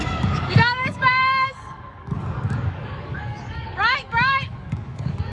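Trainers squeaking on a wooden sports hall floor as players cut and stop: two short, high squeals about half a second in and two more about three and a half seconds in. Under them are dull running footsteps.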